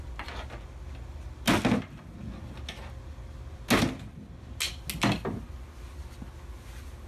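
Hammer blows striking safety glasses on a wooden workbench in an impact test: two hard, sharp hits about two seconds apart, then two lighter knocks half a second apart.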